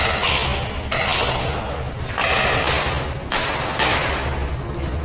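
Gas-powered BB pistols firing, about six sharp pops at irregular intervals, each with a short echoing tail.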